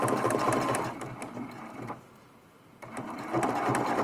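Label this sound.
sewing machine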